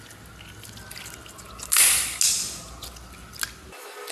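Purple slime squeezed between the fingers, its trapped air pockets popping: two loud, sharp pops about half a second apart around two seconds in, then a couple of fainter clicks near the end.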